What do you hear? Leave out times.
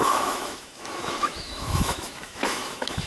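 Footsteps on a rocky forest trail strewn with dry leaves.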